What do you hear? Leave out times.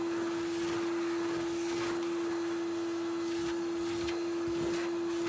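Numatic Henry cylinder vacuum cleaner running with a steady motor hum and rush of air, its wand nozzle worked over a carpet rug.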